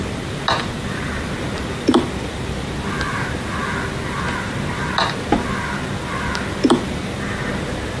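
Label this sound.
phone button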